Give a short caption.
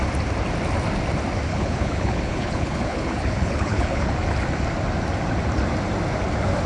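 Mountain stream in spate, swollen and muddy after heavy rain, rushing steadily past rocks and a fallen log at its bank.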